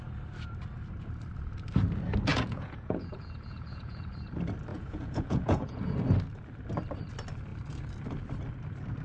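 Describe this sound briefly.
A motor running steadily with a low rumble, broken by several louder knocks and bumps.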